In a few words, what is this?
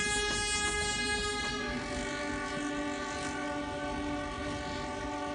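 train horn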